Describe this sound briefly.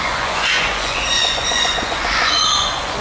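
Small birds chirping and twittering in short high calls scattered through, over steady outdoor background noise.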